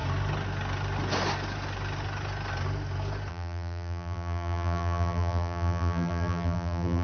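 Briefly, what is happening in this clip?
Diesel engines of a JCB 3DX backhoe loader and a tractor running steadily while the backhoe loads crushed stone into a tractor trolley.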